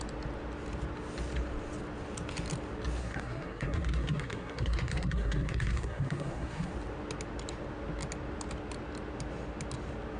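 Typing on a computer keyboard: scattered runs of sharp keystrokes, over a faint steady hum.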